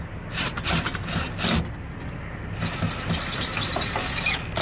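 DeWalt cordless impact driver driving a bolt through a steel mounting strap: a few short bursts, then a longer run of about two seconds near the end, over a steady low hum.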